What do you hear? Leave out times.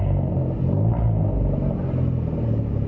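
Hyundai Verna engine through a loud aftermarket exhaust.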